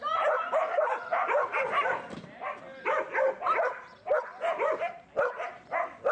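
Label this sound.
dog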